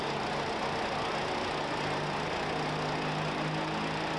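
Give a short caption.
Turbocharged diesel Pro Stock pulling tractor running hard under load.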